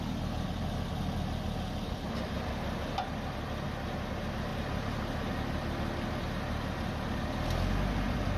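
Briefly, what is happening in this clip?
1951 Oliver 77's six-cylinder engine running at idle.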